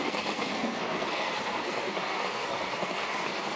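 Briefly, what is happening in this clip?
A freight train hauled by a DF200 diesel locomotive passing.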